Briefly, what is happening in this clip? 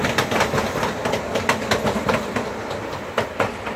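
Hyundai Rotem electric high-speed trainset passing at speed, a dense run of wheel clicks over the rail joints.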